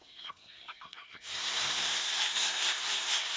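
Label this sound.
frying pan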